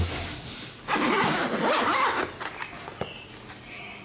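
The zipper of a Bowers & Wilkins headphone carrying case being pulled open around the case, loudest for about a second and a half starting about a second in.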